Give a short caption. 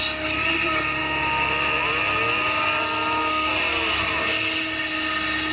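Hydraulic excavator heard up close from on the machine, its engine and hydraulics running under load as it digs, swings and lifts a bucket of dirt. A steady whine whose pitch sweeps up and down several times as the boom works, with a few sharp clunks.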